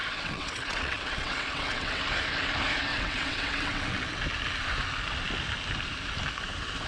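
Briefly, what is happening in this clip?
Wind buffeting the camera microphone over the rumble of mountain bike tyres rolling down a dirt trail.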